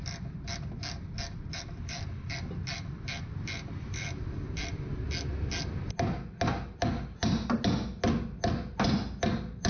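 Ratchet wrench clicking in a steady rhythm, about two to three clicks a second, as it backs the nut off an old sway bar end link bolt. The clicks get louder about five and a half seconds in.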